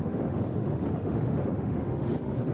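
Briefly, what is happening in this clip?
Steady rumble of a train running over a steel truss bridge, heard through an open coach window, with wind on the microphone.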